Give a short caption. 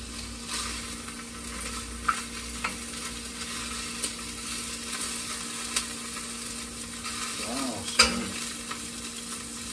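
Food sizzling in a frying pan on a gas stove: a steady frying hiss over a low hum.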